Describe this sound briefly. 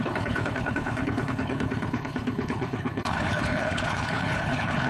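Two-wheel walking tractor's single-cylinder diesel engine running steadily under load as it hauls a trailer piled with rice sacks through mud and up a bank.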